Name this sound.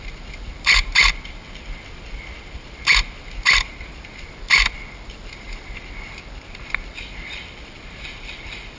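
airsoft gun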